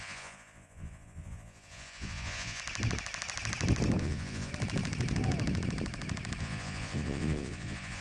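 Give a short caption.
Airsoft electric rifles firing on full auto: a rapid rattle of shots that runs on almost without a break.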